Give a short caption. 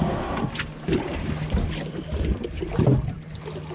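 Steady machine hum of a boat on the water, with wind on the microphone and scattered knocks and clicks from rods and reels being handled on the deck.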